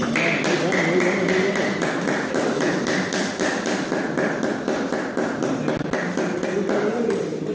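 Table tennis balls clicking sharply on tables and bats, a run of about four clicks a second through the middle, over a murmur of voices in the hall.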